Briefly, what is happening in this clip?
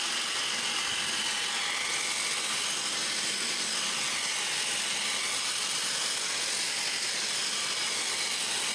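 Sun Joe GTS4001C 24-volt cordless pole hedge trimmer running steadily as its blades trim a shrub.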